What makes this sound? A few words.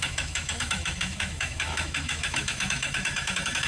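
winch ratchet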